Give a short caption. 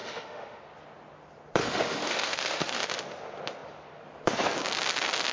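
Royal Fireworks 'Sound of Stars' RFC 1436 fireworks cake with 25 mm tubes firing shot after shot.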